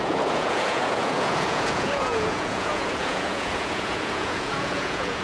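Surf washing onto a sandy beach, a steady wash that swells about a second in and then settles.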